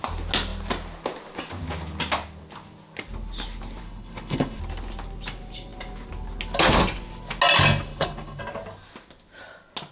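A low bass line of held notes runs under scattered clicks and knocks. About seven seconds in come two loud clattering crashes, a little under a second apart.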